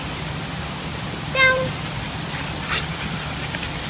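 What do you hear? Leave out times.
Young flat-coated retriever whining in short, high calls.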